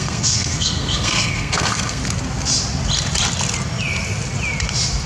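Dry fallen leaves rustling and crackling in irregular short clicks as a long-tailed macaque forages through them, with the sharpest crackle about two seconds in. Short high chirps that fall in pitch come a few times over a steady low rumble.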